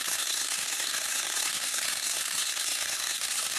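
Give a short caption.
Canon EOS-1D X Mark II DSLR firing a continuous high-speed burst.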